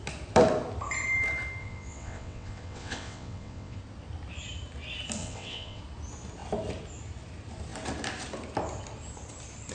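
Scattered knocks and taps of a baby monkey handling a plastic water bottle and other small objects on a hard floor. The loudest is a sharp clack at the start, with another about a second later and a few short high squeaks in between.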